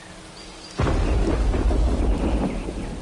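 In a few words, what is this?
thunderstorm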